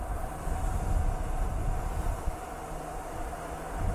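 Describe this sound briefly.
Wind gusting over the microphone, a heavy rumble that swells and drops, over a steady mechanical hum.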